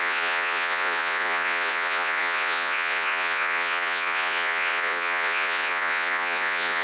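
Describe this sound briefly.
Audience applauding.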